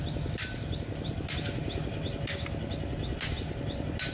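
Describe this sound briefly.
Dry tree branches snapped by hand: a series of about ten sharp cracks at irregular intervals.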